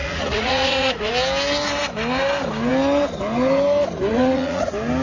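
Turbocharged two-stroke engine of a Polaris 155 Boost mountain snowmobile climbing a steep powder chute, revving up and dropping back over and over, about one and a half times a second. The rider is feathering the throttle to keep the front down instead of holding it wide open.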